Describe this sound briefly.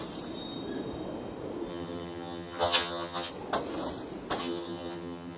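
Grass blades rustling against the microphone in short, hissy bursts.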